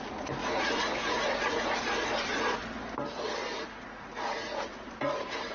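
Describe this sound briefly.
Wooden slotted spatula stirring and scraping through a thin soy glaze sauce in a nonstick skillet, a steady rough scraping broken by four sharp knocks of the spatula against the pan.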